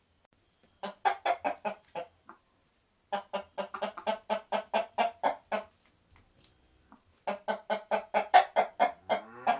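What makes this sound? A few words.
chicken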